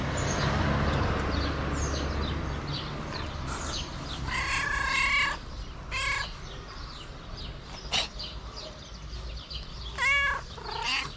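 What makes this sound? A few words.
cat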